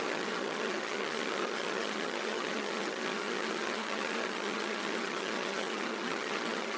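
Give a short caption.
Kawasaki R-143 subway car running at steady speed: loud, continuous rail and running noise with a steady hum from its Bombardier MITRAC traction motors.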